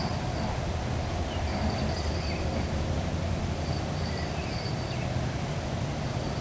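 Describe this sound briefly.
Outdoor ambience.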